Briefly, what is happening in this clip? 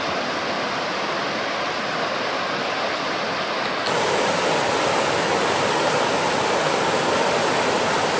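Mountain creek rushing and pouring over a log step in a small cascade, a steady rush of water.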